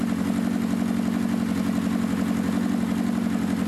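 Suzuki GS550's air-cooled inline-four idling steadily and evenly, running with a Colortune plug in one cylinder while its carburettor idle mixture is being set.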